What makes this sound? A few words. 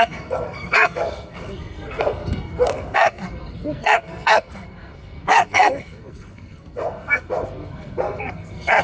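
dog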